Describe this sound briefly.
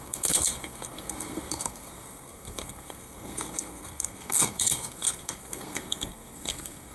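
Small nylon cable tie being threaded and pulled tight around a bundle of thin wires.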